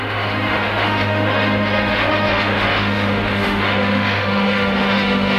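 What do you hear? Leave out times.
Four-engine turboprop propellers droning steadily at a low pitch.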